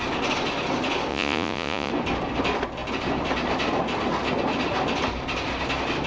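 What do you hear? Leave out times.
A house shaking in an earthquake: a steady rumble with dense rattling, clattering and knocking of the building, furniture and fittings.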